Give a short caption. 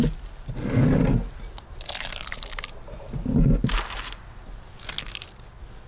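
Clear plastic wrap crinkling and tearing as it is handled, with irregular knocks of bowls and utensils on a wooden table.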